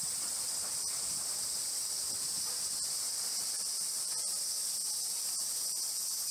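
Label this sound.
cicada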